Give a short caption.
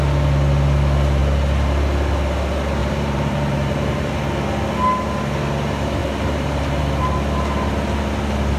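Diesel engine of a one-third scale Flying Scotsman replica miniature locomotive running steadily under way.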